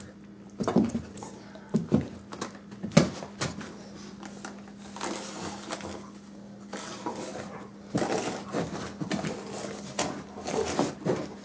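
A German shorthaired pointer tearing and crinkling gift-wrap paper off a present, in irregular rustles and rips that come thicker in the second half.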